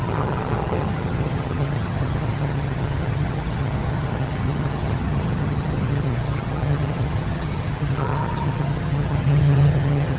Chaumont-Gistoux, Belgique - Horses
In the center of Gistoux, horses are exhaust with the flies. Regularly, they chase these flies with noisy fblblblbl. In the background, the Gistoux bells ring four.
15 August 2016, ~16:00